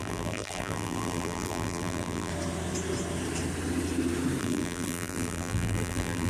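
Diesel engines of earthmoving machinery running steadily with a low hum, and one sharp clank just under a second in.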